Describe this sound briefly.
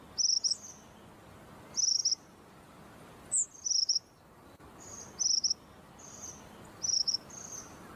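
Mantenan sepah padang, a minivet, calling.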